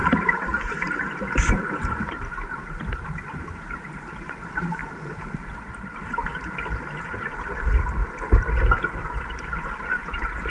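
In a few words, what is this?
scuba bubbles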